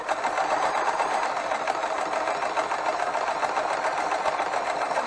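Frister & Rossmann 502 semi-industrial sewing machine running at a steady speed, stitching a zigzag seam through layers of fabric: a fast, even clatter of the needle mechanism that gets going right at the start.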